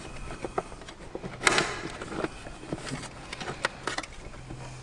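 Scattered light clicks and knocks of hands and tools working on parts, with one louder clatter about two seconds in, over a faint steady low hum.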